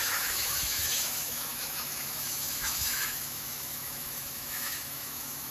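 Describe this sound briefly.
Water from an open garden hose running and splashing onto a dog's wet coat and the concrete beneath, swelling and easing several times as the hose is moved. A steady low hum runs underneath.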